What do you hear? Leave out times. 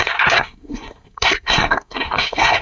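Hands handling a ring-bound cash budget binder: crinkly rustling of its plastic envelope pages and paper, with small clicks and taps, in irregular bursts.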